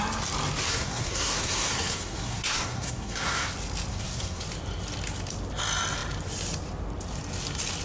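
Plastic delivery bag and food packaging rustling and crinkling as they are unpacked by hand, with one sharp snap a little under two and a half seconds in.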